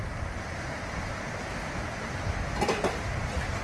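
Heavy rain pouring steadily onto flooded ground, with a brief cluster of sharp knocks about three seconds in.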